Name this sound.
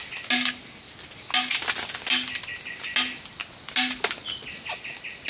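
knocking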